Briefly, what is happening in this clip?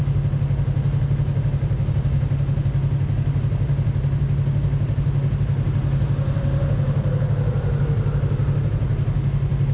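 Yamaha MT-03 motorcycle engine idling steadily.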